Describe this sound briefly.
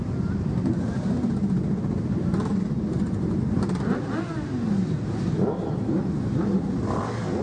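Many motorcycles riding slowly past in a column, their engines running together with riders blipping the throttle.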